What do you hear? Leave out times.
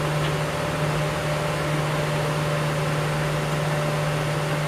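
Small DC fan running on a homemade soldering station: a steady low hum with an even airy hiss.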